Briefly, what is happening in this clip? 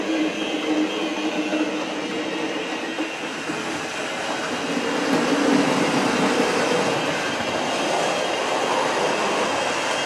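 OO gauge model trains running along the layout's track.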